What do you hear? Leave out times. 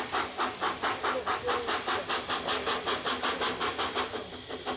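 Steam locomotive working towards the station.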